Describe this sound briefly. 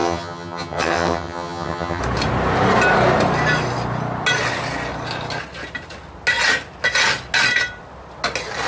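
Mortar being worked by hand with a trowel on concrete blocks: irregular scrapes of the blade on mortar and block, with sharp metallic clinks, some ringing briefly.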